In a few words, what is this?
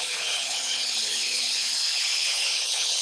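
cutting tool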